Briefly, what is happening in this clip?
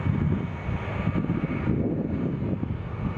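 Airbus A321-200 airliner on final approach with gear down, flying low directly overhead.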